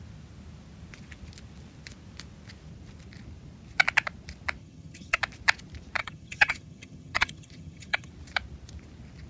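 Budgerigar pecking with its beak at a thumb and the plastic TV remote it stands on: a run of sharp, irregular clicks, sparse at first and then quick and loudest in the middle.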